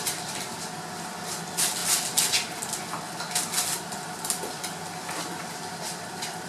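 Miniature poodle puppies scampering and scuffling on a wooden floor: irregular light patter and scratching of paws and claws, with rustles from a fabric play tunnel as a puppy pushes into it. The busiest stretch falls between about one and a half and four and a half seconds in.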